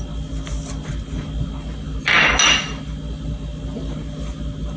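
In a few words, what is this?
dishes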